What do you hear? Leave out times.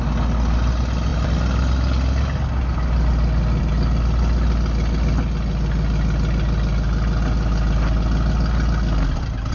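Gasoline engine of a 1987 Chevrolet C70 dump truck running steadily at a slow driving pace as the truck pulls forward and turns.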